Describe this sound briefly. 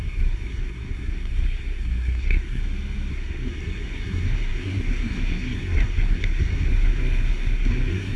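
Jeep Wrangler driving on a snow-covered road: a steady low rumble of engine and tyres, picked up by a camera mounted on the front of the vehicle.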